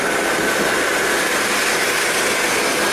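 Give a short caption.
Kitson & Co 0-6-0T steam tank locomotive blowing steam from its open cylinder drain cocks: a loud, steady hiss that starts abruptly.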